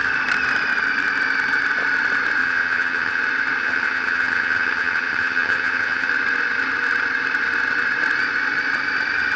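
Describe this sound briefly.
Motorcycle engine running at road speed, heard from a camera on the bike.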